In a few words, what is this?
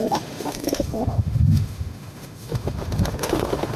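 pigeon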